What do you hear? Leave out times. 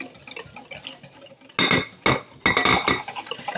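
Wire whisk clinking against a glass mixing bowl as it beats a chocolate custard's egg mixture while warm milk is added a little at a time, tempering the eggs.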